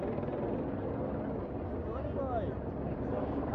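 Police helicopter circling overhead: a steady drone of rotor and engine, with voices of people in the street mixed in.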